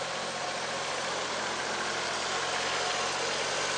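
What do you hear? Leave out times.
Farm tractor's diesel engine running steadily as it pulls a puddling harrow through a flooded rice paddy.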